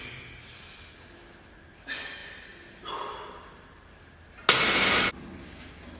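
A man breathing hard through a set of cable chest flies, with short forceful exhales every second or two and one loud, hissing exhale about four seconds in.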